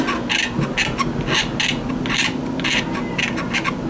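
Hobby knife blade scraping a clear plastic model canopy in a run of short strokes, about three a second, shaving down a moulded ridge.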